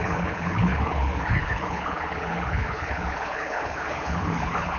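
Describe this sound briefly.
Steady rushing of muddy floodwater flowing over ground, with falling rain.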